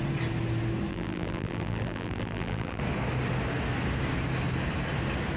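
A steady low engine hum under a constant background din.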